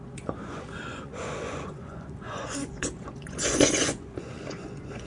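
Eating sounds close to the microphone: quiet chewing with a few short, noisy mouth and breath sounds, the loudest about three and a half seconds in.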